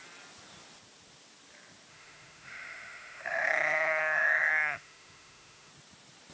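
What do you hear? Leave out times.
Sheep bleating.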